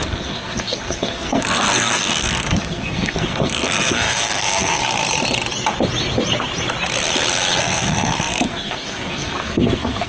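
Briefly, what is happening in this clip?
Diamond Reel Micro II inner-spool spinning reel being cranked to retrieve line.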